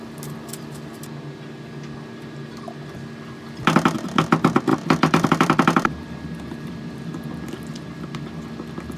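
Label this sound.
knife chopping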